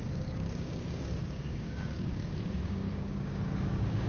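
A motor running steadily with a low hum, its tone shifting about three seconds in.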